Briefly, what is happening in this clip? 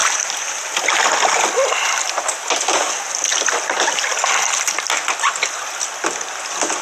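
Double-bladed kayak paddles dipping and pulling through calm river water in repeated strokes, with splashes and water dripping off the blades.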